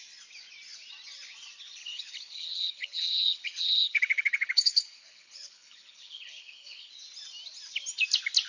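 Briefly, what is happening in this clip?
Songbirds singing.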